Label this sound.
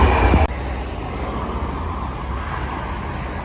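tram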